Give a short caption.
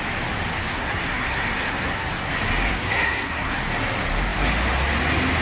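A large wheel loader's diesel engine working as it tips a bucket of crushed rock into a dump truck and pulls away.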